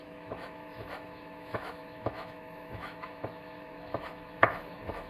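Kitchen knife slicing apricot halves on a wooden cutting board: faint, irregular taps of the blade on the board, roughly one or two a second, over a low steady hum.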